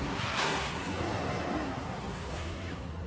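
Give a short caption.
Small waves washing onto a sandy beach, with wind.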